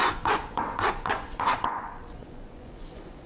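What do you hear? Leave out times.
Chef's knife mincing hot peppers on a plastic cutting board.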